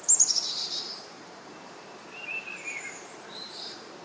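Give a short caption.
Wild birds singing: scattered short chirps and whistled phrases.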